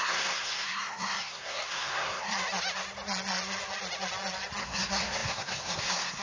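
GOOSKY S2 micro electric RC helicopter flying 3D manoeuvres: a thin, insect-like buzz from its motors and rotors over a steady low hum, the pitch sweeping up and down in the first couple of seconds as it swoops and flips.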